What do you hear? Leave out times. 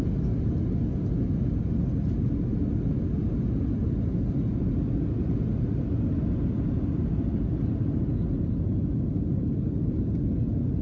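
Cabin noise of a Boeing 737-400 on its takeoff roll: the CFM56 engines at takeoff thrust and the runway rumble make a loud, steady, low roar.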